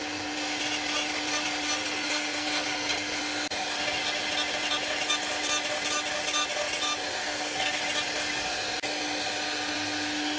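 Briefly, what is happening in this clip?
CNC router spindle running with a steady whine as its small carving bit cuts a floral relief into a wooden door panel.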